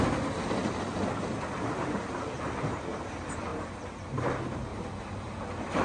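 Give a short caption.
Loose dark earth pouring from a large loader bucket into the steel bed of a tipper truck.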